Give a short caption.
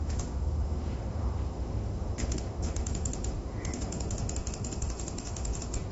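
Computer mouse scroll wheel being spun, giving rapid runs of small, even ratchet ticks.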